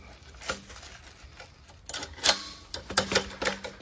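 Metal handle tubes of a pressure washer frame being slid together: a series of sharp metal clicks and knocks, the loudest about two and a half seconds in, as the slide-on handle is pushed home and its detent buttons lock it in place.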